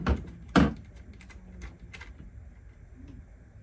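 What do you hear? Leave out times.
Irregular clicks and knocks of small hand tools and hard plastic parts being handled at an RC monster truck's wheel.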